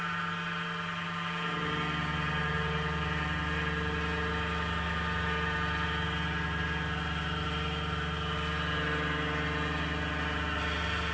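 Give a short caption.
PM-25MV milling machine's spindle running while a CNC end mill cuts aluminium: a steady whine made of many tones.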